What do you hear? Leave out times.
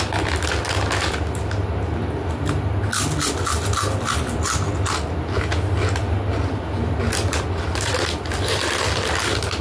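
Close-mouthed crunching and chewing of white shell stone.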